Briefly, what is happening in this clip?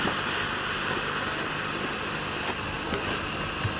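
A lit firework on the ground hissing steadily as it burns, fading slowly, with a few faint crackles.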